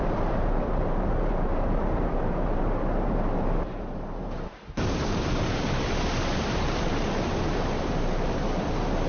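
Hurricane-force wind blowing hard over the microphone, very loud. About three and a half seconds in it drops away for a second, then gives way to a loud, steady rush of floodwater pouring through a dam spillway.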